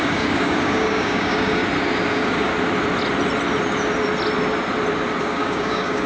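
Class 153 single-car diesel multiple unit running on the line, its diesel engine and transmission giving a steady drone with a rumble of wheels on rail, slowly fading as the unit moves away.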